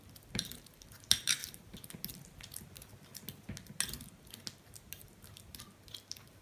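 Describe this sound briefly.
Metal fork mashing a banana in a small ceramic bowl: irregular clicks and taps of the tines against the bowl, a few of them louder, with soft mashing between.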